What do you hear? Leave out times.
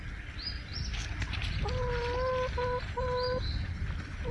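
Chickens calling with a few drawn-out, steady-pitched notes.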